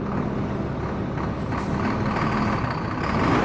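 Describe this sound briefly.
Fire engine's diesel engine running and revving.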